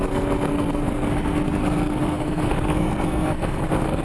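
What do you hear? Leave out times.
Peugeot RCZ R's 1.6-litre turbocharged four-cylinder engine pulling at full throttle in a high gear near top speed, its note rising slowly and steadily as the car accelerates, heard from inside the cabin under heavy wind and road noise.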